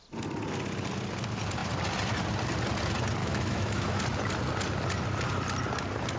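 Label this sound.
motorcycle and footsteps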